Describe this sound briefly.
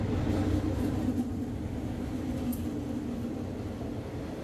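A GE diesel-electric locomotive hauling passenger coaches arriving along a station platform.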